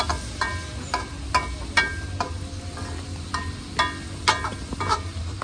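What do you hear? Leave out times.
A metal spatula stir-frying vegetables in a wok, clanking and scraping against the pan many times while the food sizzles.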